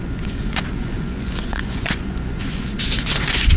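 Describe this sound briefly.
Paper pages of a Bible rustling and crackling as they are leafed through at a lectern microphone, a few short rustles spread out.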